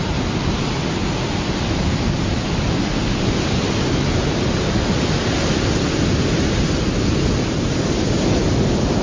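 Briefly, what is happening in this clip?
Ocean surf: breaking waves making a steady wash of noise that swells a little now and then.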